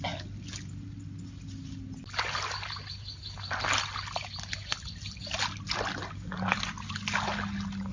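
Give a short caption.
Hands splashing and sloshing in shallow muddy water, with irregular splashes and trickles of water running off.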